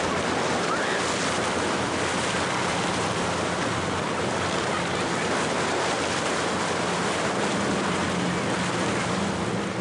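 Rough inlet water sloshing and breaking, swelling in two surges, with wind buffeting the microphone. Under it runs the steady low hum of a rigid inflatable boat's outboard motor, a little stronger near the end.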